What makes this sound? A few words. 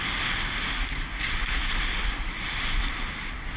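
skis in snow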